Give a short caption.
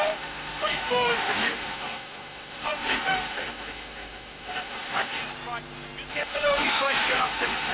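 Large football stadium crowd cheering and singing after a goal.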